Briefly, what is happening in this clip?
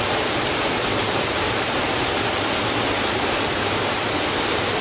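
Waterfall pouring down a rock gorge into a plunge pool.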